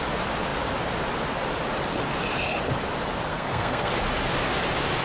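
Steady background hiss with a few faint clicks. It gets louder and brighter about three and a half seconds in.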